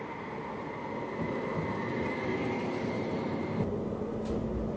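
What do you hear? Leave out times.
CAF Urbos 100 light-rail tram pulling into the stop: a rumble of wheels on rail with a thin, steady high whine, growing louder as it draws alongside.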